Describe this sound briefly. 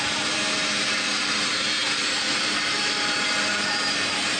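Small 5-axis CNC router's spindle running steadily while carving a foam block into a head: a steady whirring hiss with a low hum underneath.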